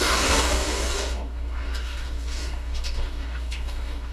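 Eating noises close to the microphone: a noisy rush lasting about a second and a half, then scattered small clicks and taps, over a steady low electrical hum.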